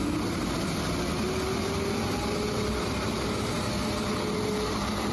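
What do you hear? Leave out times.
Volvo FL road sweeper truck running with its sweeping gear working: a steady, loud rushing noise.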